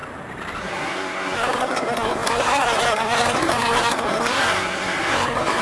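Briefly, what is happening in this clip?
Wind rushing loudly over a camera microphone in the airflow of a tandem paraglider lifting off and climbing on a tow.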